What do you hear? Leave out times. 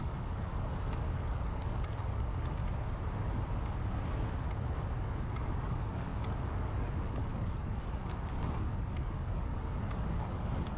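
Steady running noise of a car being driven, a low rumble of road and engine, with faint scattered ticks.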